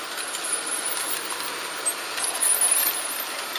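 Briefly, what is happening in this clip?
An HO-scale Märklin model train running along its track, heard from the train itself: a steady whir of wheels and motor on the rails.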